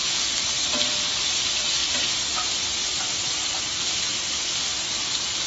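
Sliced vegetables sizzling steadily in a hot frying pan as they are sautéed, with faint scrapes and taps of a slotted spatula stirring them.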